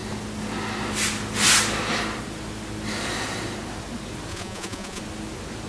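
A person breathing out sharply through the nose twice, about one and one and a half seconds in, over a faint steady hum.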